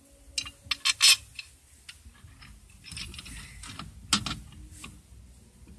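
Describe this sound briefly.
Irregular metallic clicks and clinks of 17 mm bolts and hand tools being handled and fitted at a Lada Niva's rear axle flange and brake backing plate.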